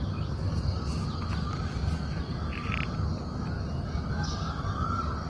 Soundscapes > Nature
Asian Koel in Nature – Smartphone Recording (Wind & Traffic Background)
Asian Koel (Cuckoo) bird singing clearly in the morning. Recorded via smartphone in a real natural environment. The audio captures authentic outdoor textures, including subtle background birds, light wind hitting the microphone, and faint traffic noise from a distance.